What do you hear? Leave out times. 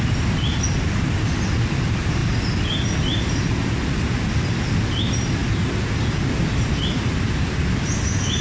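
Outdoor ambience: a steady low rumble of background noise.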